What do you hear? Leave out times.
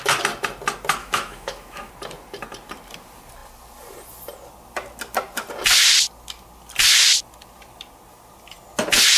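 Plastic toys handled with light clicking and tapping.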